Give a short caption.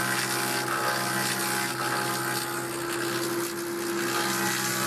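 Log lathe's notching/smoothing cutter head running steadily as it shaves a log cabin log, a constant machine drone with a hiss of cutting.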